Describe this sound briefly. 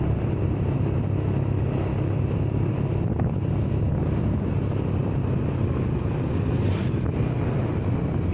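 Motorcycle engine running at a steady cruising speed, with wind rushing over the microphone while riding.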